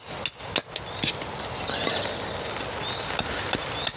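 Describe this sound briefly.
Small carving axe taking quick, light strokes down the face of a split wood spoon blank held upright on a chopping block, tidying the face flat. A few strokes open it.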